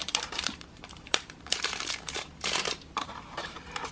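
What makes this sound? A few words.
plastic bag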